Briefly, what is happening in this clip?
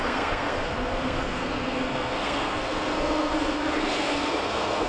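Airliner jet engines running close by at the runway: a loud, steady rush of engine noise.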